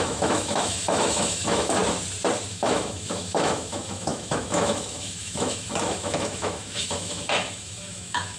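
Wooden spatula stirring and scraping a tomato-onion masala in a metal kadai, a rapid, uneven run of scraping strokes over a light sizzle. It ends with two sharp knocks about a second apart near the end.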